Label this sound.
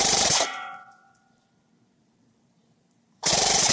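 airsoft rifle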